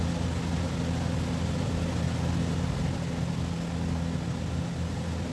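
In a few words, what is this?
motor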